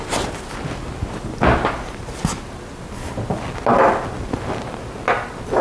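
Unboxing handling noise: a foam packing insert being lifted out of a cardboard box and plastic parts set down on a table. There are several knocks, the loudest about three and a half seconds in.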